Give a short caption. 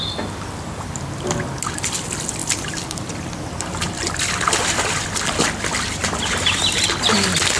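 White lion cubs splashing and wading through shallow muddy flood water.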